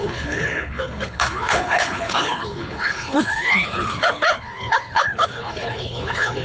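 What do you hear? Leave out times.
People's voices exclaiming and laughing.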